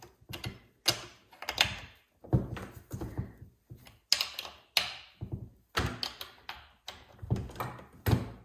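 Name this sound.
chainsaw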